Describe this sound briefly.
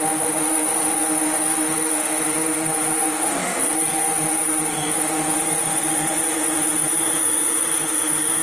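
DJI S1000+ octocopter's eight rotors humming steadily as it hovers, with a thin high whine above the hum.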